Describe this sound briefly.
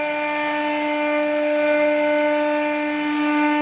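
A CNC router's spindle running with a steady high whine as its bit cuts grooves into a solid wood door panel, with a hiss of cutting noise under the whine.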